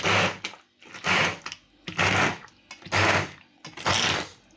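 Immersion hand blender pureeing a chunky vegetable sauce in a stainless steel pot, its motor switched on in short bursts about once a second, five times.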